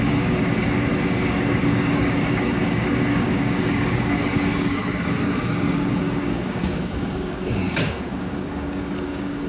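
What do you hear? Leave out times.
Ultra Optics lens hard-coating machine running.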